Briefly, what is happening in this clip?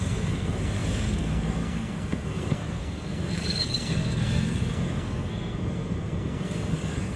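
Steady low rumble of a car's engine and tyres heard from inside the cabin while driving in city traffic.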